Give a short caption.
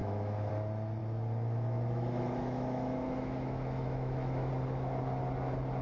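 Race car engine heard from inside the cockpit, pulling hard at high revs.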